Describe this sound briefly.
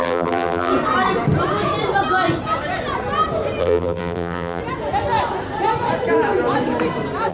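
Speech only: several voices chattering over one another without a break.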